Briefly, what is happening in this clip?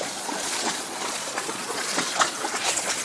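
Two dogs wading and splashing through a shallow, rocky river, over the steady rush of the flowing water.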